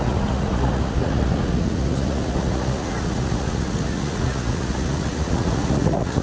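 Wind buffeting the camera's microphone in a steady rumble, with ocean surf breaking in the background.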